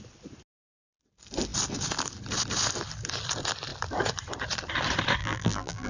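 Dense, irregular crackling and rustling of dry vegetation close to a trail camera's microphone. It starts abruptly about a second in, after a moment of total silence.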